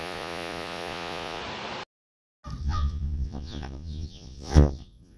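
Chickens clucking in short notes while pecking at a plastic tub of grasshoppers, with a sharp knock about five seconds in. A steady hiss fills the first two seconds and breaks off suddenly before the clucking starts.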